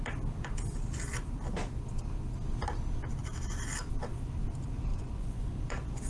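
Stick of chalk scratching along a plastic cube model as a line is drawn around it: short scratchy strokes in several bursts, with a few sharp clicks between them.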